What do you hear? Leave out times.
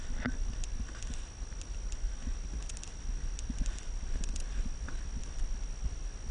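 Wind rumble and handling noise on an action camera carried while scrambling over rock, with small scuffs and ticks of steps and gear.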